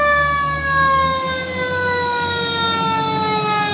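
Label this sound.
fire truck siren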